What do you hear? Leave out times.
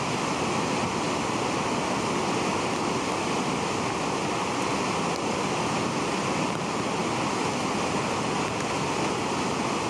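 Flood-swollen river pouring over falls and a dam: a loud, steady rush of churning whitewater.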